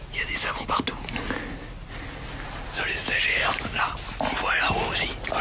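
A man whispering, breathy and too soft for the words to be made out, with a couple of small clicks about half a second in.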